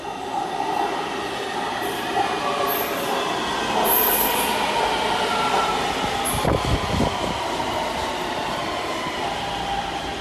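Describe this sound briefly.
Taipei Metro C321 train braking into a station.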